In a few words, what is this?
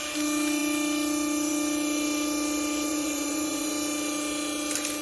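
hydraulic baler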